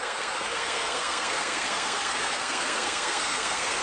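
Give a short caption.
Loud, steady rush of falling, splashing water, like pool water features spilling into a pool.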